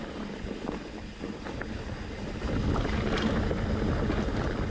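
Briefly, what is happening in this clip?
Mountain bike ridden over rough dirt and rock singletrack.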